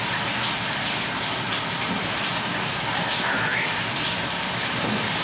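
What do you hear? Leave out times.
Water running steadily into a bathtub and splashing over a dog as she is washed, with a few soft knocks.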